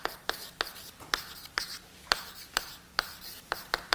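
Chalk on a blackboard during handwriting: an irregular run of sharp taps and short scrapes, about two or three a second, as each stroke and letter is put down.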